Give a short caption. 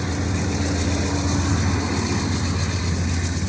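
Diesel freight locomotive running as it pulls a train slowly over the switches: a steady low engine drone under rolling train noise.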